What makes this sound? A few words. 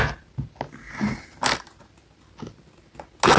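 cordless drill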